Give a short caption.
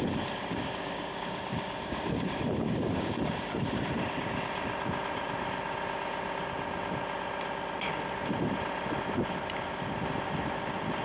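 Steady hum of an engine idling, with several steady tones running through it, and a few brief knocks and rustles from the tank-sampling gear being handled.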